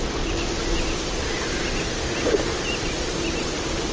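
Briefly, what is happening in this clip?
Open-air river ambience: a steady low background noise with many faint, short bird chirps repeating throughout.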